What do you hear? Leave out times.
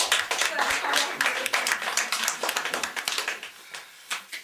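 Audience applauding.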